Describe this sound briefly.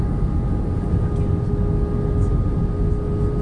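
Cabin noise inside an Airbus A320-232 on approach.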